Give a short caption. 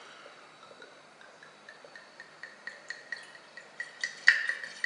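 Red wine poured from a bottle into a stemmed wine glass.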